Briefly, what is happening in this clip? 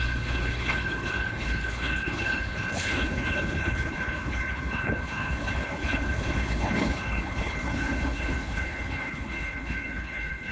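Canadian Pacific stack freight train rolling past.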